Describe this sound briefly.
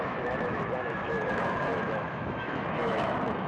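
Airbus A320-200's IAE V2500 turbofans at takeoff thrust as it climbs out: a loud, steady rumble with a whine that slowly falls in pitch.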